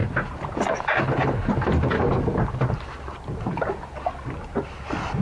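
Water lapping and slapping against the side of a small fishing boat, with irregular knocks and clicks from the hull and fishing gear.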